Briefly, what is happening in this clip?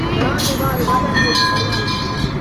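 Bus running along the road: a steady noise of engine and tyres.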